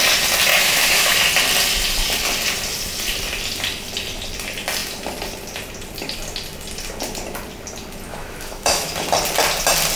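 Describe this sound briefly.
Panch phoron and dried red chillies sizzling in hot oil in an aluminium kadai.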